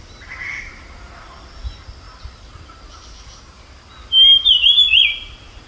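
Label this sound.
songbird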